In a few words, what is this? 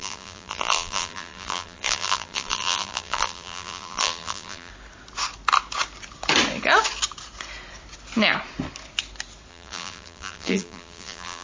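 scissors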